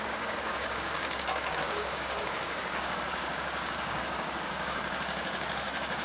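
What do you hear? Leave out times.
Old diesel excavator and truck engines running steadily, with scattered metallic clanks and knocks as a Weserhütte Pionier cable shovel works its bucket and dumps a load into a tipper truck.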